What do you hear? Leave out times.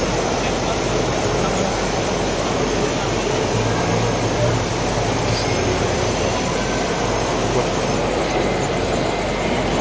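Steady din of a busy exhibition hall, with the murmur of crowd voices in it.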